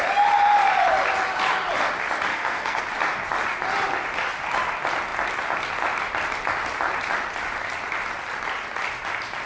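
Audience applauding: many hands clapping in a dense patter that slowly fades.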